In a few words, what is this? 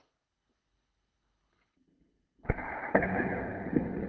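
toy gun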